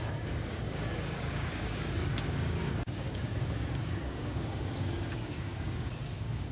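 Steady low rumble of street traffic. It drops out for an instant about two and a half seconds in.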